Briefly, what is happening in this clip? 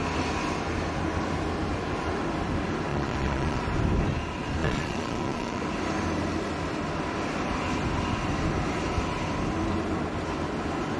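Heavy demolition machinery running steadily: a low engine drone with a faint whine over it.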